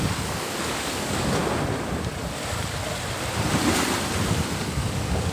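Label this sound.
ocean waves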